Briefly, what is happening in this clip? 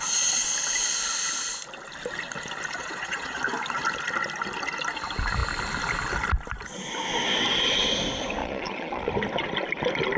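Scuba diver breathing through a regulator underwater, muffled by the camera's waterproof housing.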